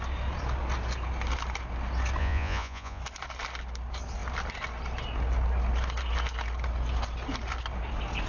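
A foil snack packet crinkling and crackling as it is handled and pulled at to open, over a steady low rumble.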